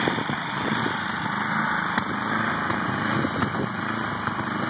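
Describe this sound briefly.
A small engine running steadily in the background.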